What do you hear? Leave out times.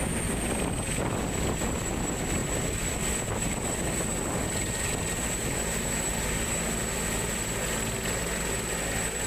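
Helicopter hovering low and setting down: the rotor and turbine engine run loud and steady.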